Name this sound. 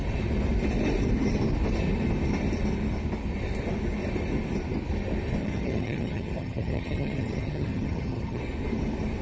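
passing train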